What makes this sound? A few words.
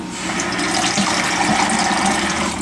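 water tap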